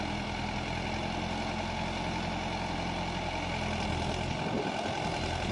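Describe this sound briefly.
Solis 5515 tractor's diesel engine running steadily under load as it pulls a mouldboard plough through the soil.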